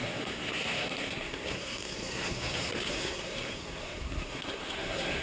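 Rustling of parachute fabric, lines and dry grass as the tangled vulture and the pilot shift about, with a sharp click about two and a half seconds in and another near the end.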